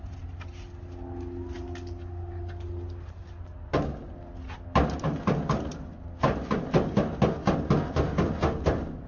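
A rain gutter and downspout knocked and rattled by a long pole poked into it, to check for iguanas hiding inside. One sharp knock about three and a half seconds in, then a run of quick knocks, about three a second.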